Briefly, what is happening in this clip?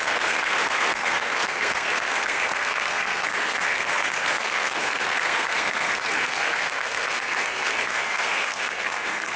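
Audience applauding after a piece ends: dense, steady clapping that slowly thins and grows quieter.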